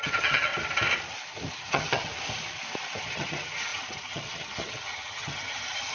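Silicone spatula stirring and scraping shredded chicken through a thick milk sauce in a non-stick frying pan, over a steady low sizzle from the pan. A brief high squeal sounds in the first second, and a couple of sharp taps come about two seconds in.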